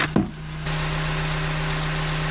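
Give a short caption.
Calf pellets rattling from a bucket into a metal feed trough in loud bursts, over a diesel engine idling with a steady hum.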